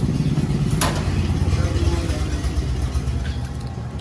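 Steady low mechanical rumble, like a motor running, with two light clicks about a second apart.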